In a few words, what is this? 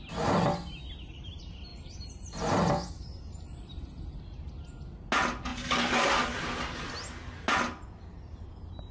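electric motor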